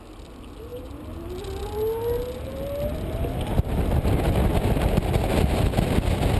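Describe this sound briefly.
Lithium-converted City-EL electric microcar: its driving noise dies down as it slows.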